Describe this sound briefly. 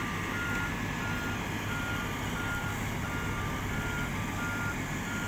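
Heavy road-paving machinery running steadily with a low diesel engine hum.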